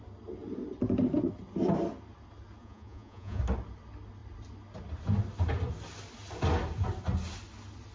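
Kitchen doors and handling noises: a series of short knocks and thumps, about six in all, the loudest about one and two seconds in, as doors are opened and closed and things are moved about.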